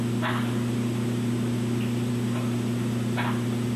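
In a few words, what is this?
parrot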